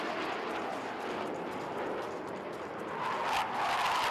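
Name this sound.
jet aircraft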